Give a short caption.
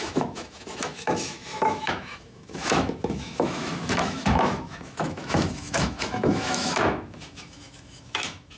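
Wooden boards and plywood panels handled on a workbench.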